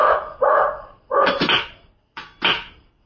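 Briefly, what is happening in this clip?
A dog barking over and over in short runs of two to four barks with brief pauses between them.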